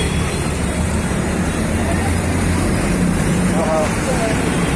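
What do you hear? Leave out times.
Steady road traffic noise with a low rumble.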